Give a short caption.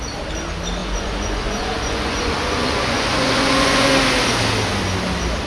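Road traffic with a motor vehicle passing.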